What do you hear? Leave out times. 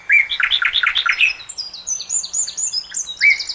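Songbirds singing in phrases of rapid, high-pitched trills and warbles.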